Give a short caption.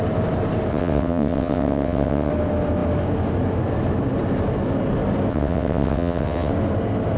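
Volvo B7TL double-decker bus's diesel engine and drivetrain heard from inside the bus, pulling steadily at road speed.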